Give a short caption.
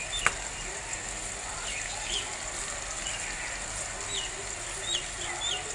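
Small birds chirping in short, high calls scattered throughout, over a steady hiss.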